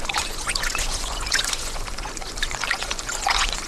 Stor-Tavelsjön, near Långviksvallen
Water lapping against rapidly thawing ice on lake.
29 April 2011, ~13:00